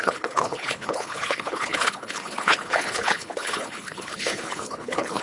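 Muddy water sloshing and splashing in a plastic tub as a plastic toy gun is swished back and forth to wash it, with irregular splashes throughout.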